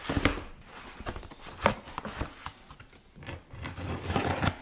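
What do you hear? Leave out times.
Scissors slicing the packing tape along the seam of a cardboard shipping box, amid a string of irregular scrapes, knocks and rustles as the box and its flaps are handled.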